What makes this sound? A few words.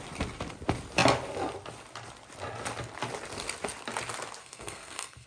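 plastic wrapping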